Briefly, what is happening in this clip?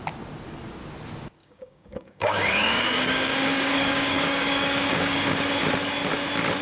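A few light clicks and taps.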